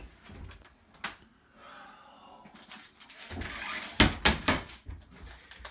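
A kitchen cupboard being opened and shut, with knocks and thuds of things being moved: one sharp knock a little over half a second in, then a cluster of sharp knocks about three and a half to four and a half seconds in.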